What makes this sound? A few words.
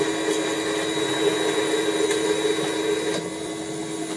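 model train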